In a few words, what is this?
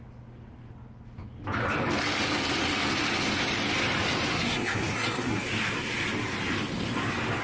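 shower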